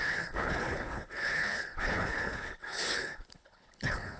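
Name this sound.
motorcycle engine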